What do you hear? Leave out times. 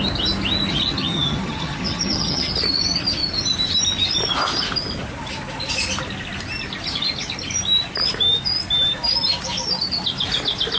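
Aviary birds chirping and twittering: many quick high chirps and short rapid runs of notes throughout, with a few brief knocks.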